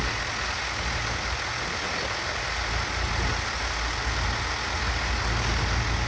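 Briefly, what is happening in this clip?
Long 550 tractor engine running while the tractor is driven, its loudness rising and falling.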